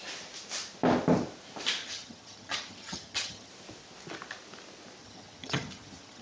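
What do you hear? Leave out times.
Scattered knocks and clatters of a model railway locomotive being handled and set down on the track.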